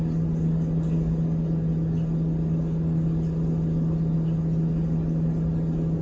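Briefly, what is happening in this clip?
Steady low electrical or mechanical hum with one strong droning tone, from an appliance or fan running in the room.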